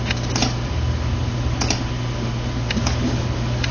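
Several sparse, sharp clicks at a computer, the mouse and keys working the random.org list randomizer, over a steady low hum.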